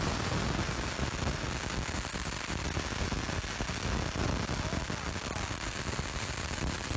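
Wiseguy Fireworks All-in-One Eruption firework fountain in full eruption: a loud, dense, unbroken barrage of crackling pops from its shower of crackling sparks.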